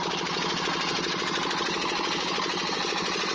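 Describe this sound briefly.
Old stationary diesel engine running steadily with a fast knocking beat, driving a belt-driven irrigation water pump.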